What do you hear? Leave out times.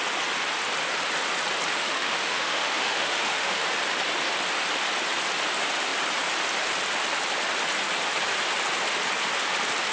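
Fast-flowing mountain stream water rushing steadily.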